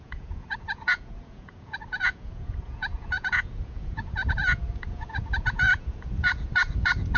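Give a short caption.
Turkey yelping. Short groups of three to five sharp yelps come first.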